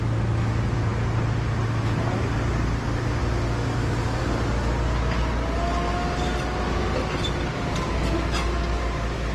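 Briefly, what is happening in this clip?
Cat 335 Next Gen excavator working: its diesel engine runs steadily with a deep hum.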